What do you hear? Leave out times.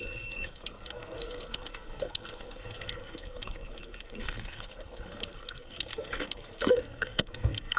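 Water sloshing and bubbling around an action camera held just under the surface, heard through its waterproof housing, with many scattered clicks and knocks.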